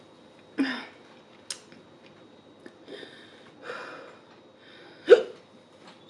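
A woman hiccuping: several short, sharp hiccups spaced a second to a few seconds apart, brought on by eating too fast.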